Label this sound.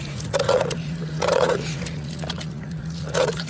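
dog drinking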